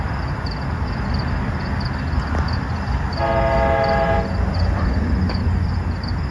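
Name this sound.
train horn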